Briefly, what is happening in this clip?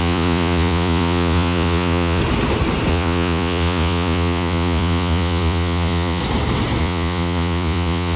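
Kola Rubin combine harvester running while it harvests wheat: a steady engine drone with its machinery.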